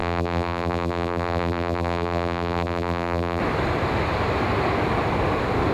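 Steady wind and ocean surf: an even rushing noise with no distinct events.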